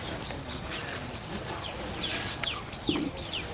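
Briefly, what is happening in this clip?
Small birds chirping.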